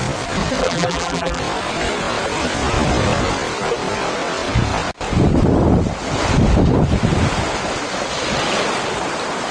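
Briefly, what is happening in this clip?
Strong wind rushing over the camcorder's microphone above a choppy sea, a steady noisy rush throughout.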